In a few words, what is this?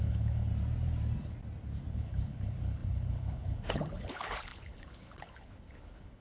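splash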